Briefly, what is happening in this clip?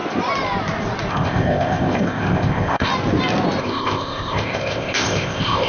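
Several voices calling out and cheering, some high-pitched.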